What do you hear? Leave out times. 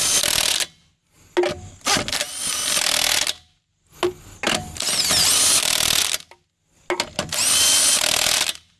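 Milwaukee cordless impact wrench running lug nuts onto the wheel studs in about eight short bursts, one nut after another, with short pauses between. Many bursts open with a rising whine as the motor spins up.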